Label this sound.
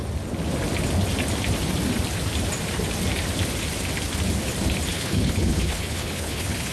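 thunderstorm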